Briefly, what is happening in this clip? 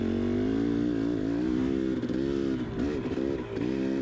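KTM 300 XC two-stroke single-cylinder dirt bike engine under way.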